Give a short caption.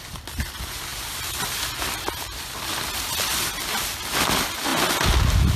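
Rustling and crinkling of the Marmot Tungsten UL 1P tent's fabric as it is handled, lifted and gathered up while being taken down, loudest in a few sharp handling bursts.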